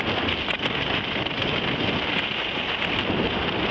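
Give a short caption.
Skis sliding and scraping over packed snow on a downhill run, a steady hiss, with wind buffeting the microphone in swells.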